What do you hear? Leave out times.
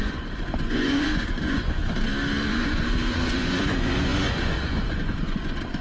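Enduro dirt bike's engine revving up and falling back over and over as it is ridden through a race test, with frequent clattering knocks throughout.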